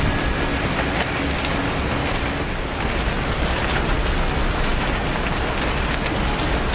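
Large building fire burning fiercely: a steady rushing noise full of crackles and pops over a low rumble. A steady hum under it stops about two and a half seconds in.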